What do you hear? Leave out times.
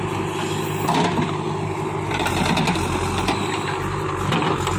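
JCB 3DX backhoe loader's diesel engine running steadily while the backhoe works, with scattered knocks and scrapes as the bucket digs through stony soil.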